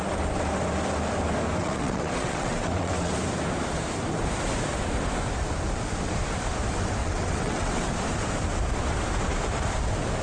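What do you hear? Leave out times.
Wind buffeting the microphone over the rush of sea water around a moving sailing boat.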